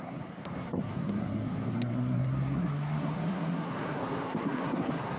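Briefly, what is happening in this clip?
Car engine and tyre noise heard from inside the cabin.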